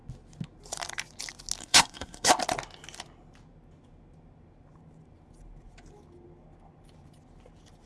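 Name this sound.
card pack wrapper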